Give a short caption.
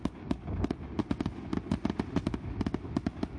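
Fireworks display: a rapid, nearly continuous barrage of launches, bangs and crackling.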